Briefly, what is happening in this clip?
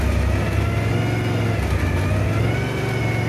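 Duquesne D08 LMP3's Nissan V8 race engine running in the garage.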